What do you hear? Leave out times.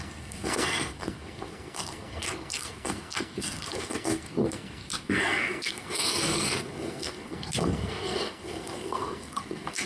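Close-miked eating sounds: wet chewing and lip smacking as a person eats rice and curry with his hand, with irregular sharp smacks and clicks.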